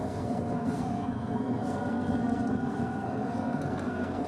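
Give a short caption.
Bremen GT8N low-floor tram heard from inside while moving, with running gear rumbling on the rails.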